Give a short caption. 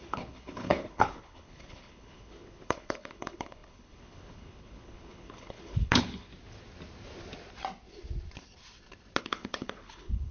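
Hard plastic toy food pieces being handled: clicking, knocking and rattling against each other and against a plastic tray, in scattered bursts of taps with short pauses between them.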